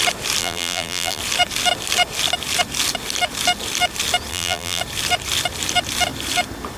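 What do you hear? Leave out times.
XP Deus II metal detector on its General two-tone program giving its audio response over a buried target.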